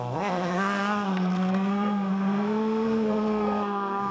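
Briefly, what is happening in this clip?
Mk2 Ford Escort rally car's engine as it slides through a gravel corner.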